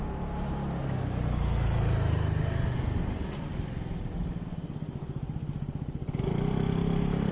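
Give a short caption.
Street traffic.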